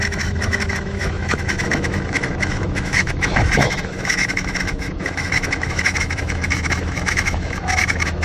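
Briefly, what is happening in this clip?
Electric RC collective-pitch helicopter in flight, heard from a camera on its frame: a steady motor-and-rotor drone with a constant fine rattle, starting a moment in after a brief dropout.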